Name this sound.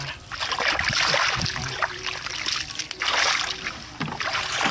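water splashing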